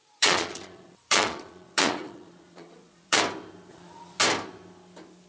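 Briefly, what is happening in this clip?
Hammer blows on a wooden stick braced against a bent chrome car grille, knocking the metal back into line.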